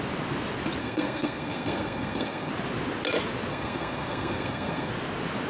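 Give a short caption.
Sharp clicks and knocks of metal camping gear being handled and set down on an aluminium folding table: a gas canister with its camp stove and a steel thermos.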